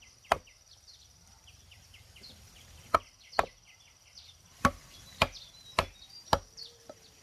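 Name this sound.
chopping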